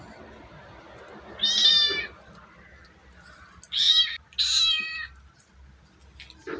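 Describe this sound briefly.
Three high-pitched, drawn-out cries from a young animal.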